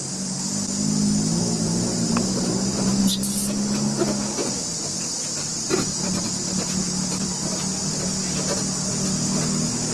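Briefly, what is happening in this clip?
Steady high-pitched insect chorus.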